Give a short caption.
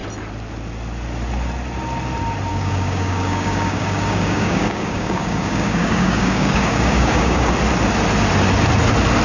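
Steady road traffic noise of cars and vans with their engines running.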